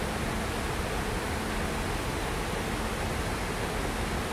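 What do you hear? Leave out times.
Water spilling steadily over a tiered rock cascade into a pond: an even, unbroken rush of falling and splashing water.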